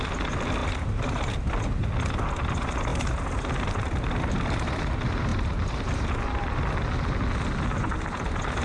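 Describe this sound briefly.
Mountain bike descending a rough dirt trail at speed: tyres running over loose dirt and the bike rattling and knocking over bumps, under a heavy rumble of wind on the microphone.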